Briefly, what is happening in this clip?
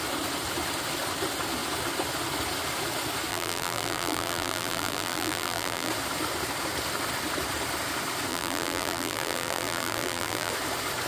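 A mountain stream flows and splashes over rocks in a small cascade, a steady rush of water.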